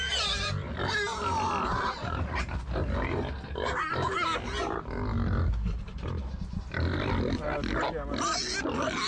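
Pigs and piglets squealing in a pen: high, wavering calls one after another, with short breaks between them.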